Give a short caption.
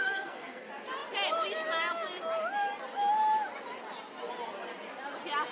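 Young girls' high voices chattering and laughing over one another, several talking at once.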